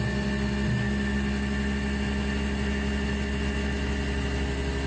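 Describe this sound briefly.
Milling machine spindle running as an end mill cuts a metal plate.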